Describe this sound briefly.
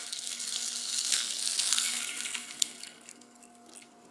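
An egg frying in a small stainless steel fry pan.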